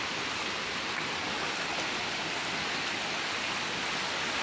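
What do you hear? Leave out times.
Steady rush of a fast-flowing river running past a concrete-block embankment.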